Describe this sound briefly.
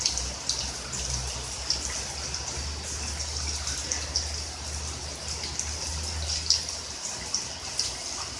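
Steady monsoon rain falling on floodwater and garden plants: an even hiss with a patter of drops and dripping.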